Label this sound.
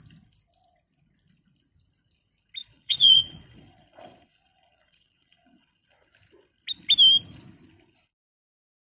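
bulbul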